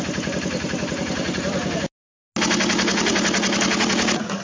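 Drums beaten in a fast, even rhythm, over the steady low ring of the drums and crowd noise. The sound breaks off for about half a second after two seconds, then resumes, and changes sharply just before the end.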